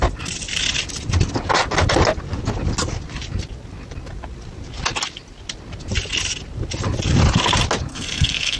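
Small brush scrubbing a spray-gun nozzle, a faint rustle with a few light metallic clicks and clinks scattered through.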